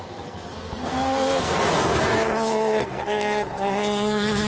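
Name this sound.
rally car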